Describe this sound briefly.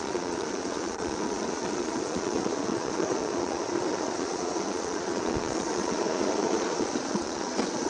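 Ride-on live steam miniature locomotive and its riding cars running along the track: a steady rumble and rattle of wheels on rail with a faint, quick, regular ticking.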